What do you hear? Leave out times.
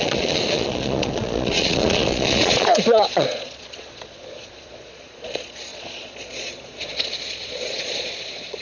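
Mountain bike ridden downhill over a dry, leaf-covered forest trail: the tyres rolling through the leaves, with the bike rattling over bumps and wind rushing over the camera.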